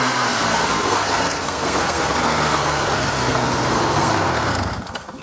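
Snowmobile engine idling, its pitch sagging lower, then shut off about four and a half seconds in.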